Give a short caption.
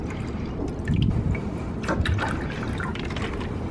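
Water sloshing and dripping from a tilted plastic water bottle.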